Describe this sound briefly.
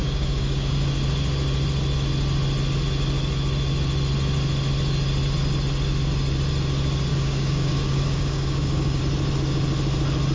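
Helicopter in flight: a loud, steady drone with a strong low hum and a few faint high tones above it, unchanging throughout.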